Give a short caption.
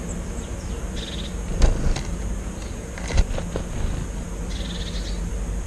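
Outdoor bird-feeder ambience: a handful of dull knocks.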